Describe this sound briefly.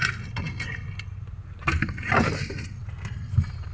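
A steady low motor hum runs throughout.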